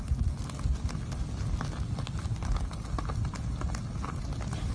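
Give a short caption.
Small open wood fire crackling, with irregular sharp pops over a steady low rumble.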